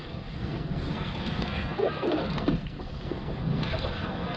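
Wind noise on the microphone over sea water lapping against a small boat's hull.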